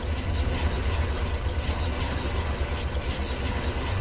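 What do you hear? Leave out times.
A steady low rumbling drone with a fast, even throb.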